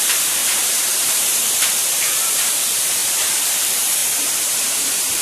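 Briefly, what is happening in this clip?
Steady rushing hiss of a waterfall.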